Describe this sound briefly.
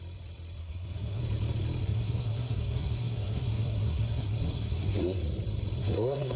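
Kawasaki ZRX1200R inline-four running through an aftermarket Yoshimura / Tsukigi Racing exhaust. It idles.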